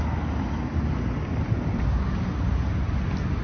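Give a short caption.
Outdoor street ambience: road traffic noise from passing cars, growing slightly louder, with wind buffeting the microphone.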